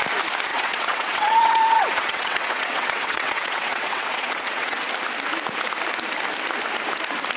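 Theatre audience applauding, a dense steady clatter of many hands clapping. About one and a half seconds in, one brief held high call from the crowd stands out, falling in pitch as it ends.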